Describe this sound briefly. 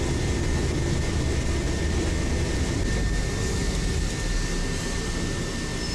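Interior of a moving city bus: steady engine and road rumble as it drives through traffic, with a faint steady high whine.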